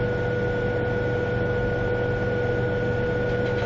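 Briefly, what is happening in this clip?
Steady electrical hum and hiss carrying two faint steady tones.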